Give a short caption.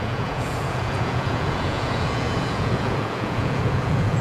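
Airbus A320 jet engines at takeoff thrust as the airliner lifts off and climbs away.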